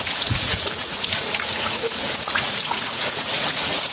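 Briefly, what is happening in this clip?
Heavy rain falling on a concrete slab and into standing muddy floodwater: a steady, dense hiss of drops and splashes.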